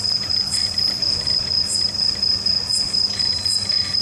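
Night insects, a steady high-pitched cricket trill, cutting in suddenly a moment in, with faint sharper chirps about once a second and a low hum underneath.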